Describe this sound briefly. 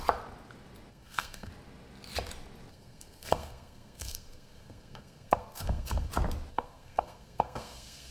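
A wooden spatula scrapes and taps in a stainless steel sauté pan as diced onion is stirred over a gas burner.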